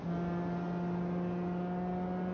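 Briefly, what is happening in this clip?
Mull of Galloway lighthouse foghorn sounding.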